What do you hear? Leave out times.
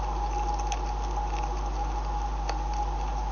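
Steady electrical hum with faint, irregular clicks and crunches of North American beavers chewing on scattered feed.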